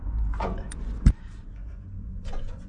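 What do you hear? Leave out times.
Handling noises: scattered clicks and knocks with some rubbing as objects are moved about.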